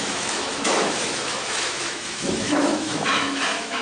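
A few light knocks and clatters over steady room hiss, about four in all, with a faint voice briefly in the background about three quarters of the way through.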